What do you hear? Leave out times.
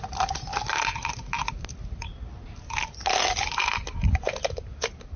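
Plastic Mentos candy containers being handled and opened by hand: a run of sharp clicks, taps and short rattles.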